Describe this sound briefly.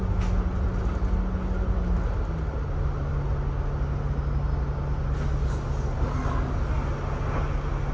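Diesel bus engine and drivetrain heard from inside the bus as it pulls away and drives on: a deep rumble with a humming whine that steps up and down in pitch.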